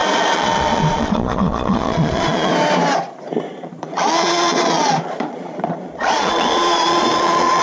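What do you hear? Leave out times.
Milwaukee cordless drill running at a metal strap hinge screwed to a horse's hoof, in three runs.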